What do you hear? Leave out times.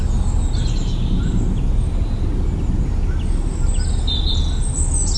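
Outdoor ambience.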